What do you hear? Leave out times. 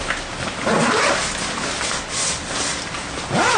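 A zipper pulled in four or five short strokes, with low bumps of handling on the microphone.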